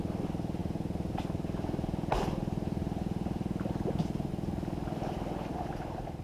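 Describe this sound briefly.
A small engine running steadily at an even speed.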